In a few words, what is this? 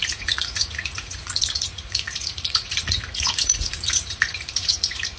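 water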